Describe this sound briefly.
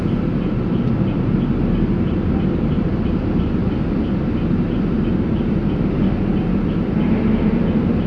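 Interior of a moving bus.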